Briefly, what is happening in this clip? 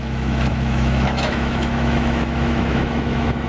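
John Deere 310G backhoe loader's diesel engine running steadily under load while the backhoe boom and bucket are worked, with a few knocks along the way.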